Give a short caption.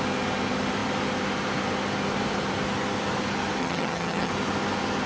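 Steady droning hum of machinery in a hangar, with a constant low tone under an even hiss, unchanged throughout.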